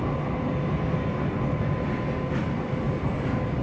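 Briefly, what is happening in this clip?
Sacramento RT light rail train running at speed, heard from inside the car.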